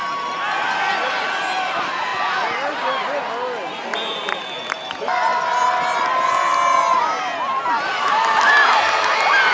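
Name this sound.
crowd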